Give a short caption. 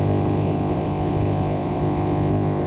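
A passenger vessel's engine running under way: a steady low drone, mixed with water rushing along the hull and wind on the microphone.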